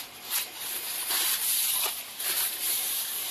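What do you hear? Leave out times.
Paper towel rubbing and wiping along a wooden tool handle, clearing excess wood glue from a glued split, with a few faint clicks.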